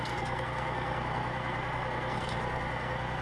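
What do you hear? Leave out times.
Unimog's diesel engine running steadily at a constant speed, driving its hydraulic crane as logs are lifted on a chain. A few light knocks and clinks are scattered through.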